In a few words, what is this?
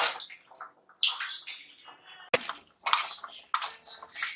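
stirring curry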